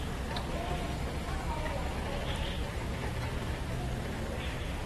碧雲寺竹林生態池, Hsiao Liouciou Island - In bamboo
In bamboo
Zoom H2n MS +XY